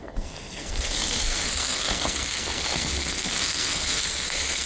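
Sausages sizzling in a hot frying pan on a camp stove. The sizzle starts about half a second in, as they go into the pan, and is full by about a second in, then runs on steadily.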